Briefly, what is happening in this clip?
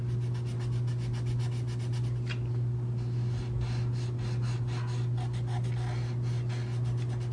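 Coloured pencil scratching on paper in rapid back-and-forth shading strokes, over a steady low hum.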